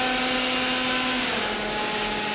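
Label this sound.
injection moulding machine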